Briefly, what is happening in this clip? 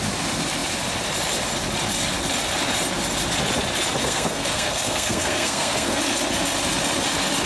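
John Deere 9600 combine harvesting corn and unloading on the go into a grain cart pulled by a John Deere 4640 tractor.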